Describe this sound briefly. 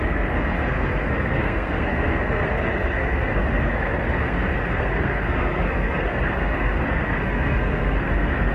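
ICF passenger coach rolling slowly along the track, with a steady rumble of wheels on rail and a steady high whine running through it.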